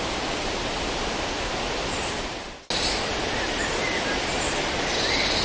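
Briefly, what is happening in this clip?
Steady wind noise rushing on the microphone outdoors, with a few faint bird chirps.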